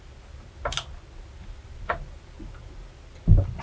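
Three small sharp clicks of metal battery-cable ring terminals being turned and seated on a motorcycle battery post. A dull knock comes about three and a half seconds in.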